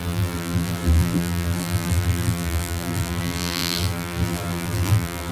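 Light laptop keyboard typing, scattered faint key clicks, over a steady low hum in the hall, with a brief hiss about three and a half seconds in.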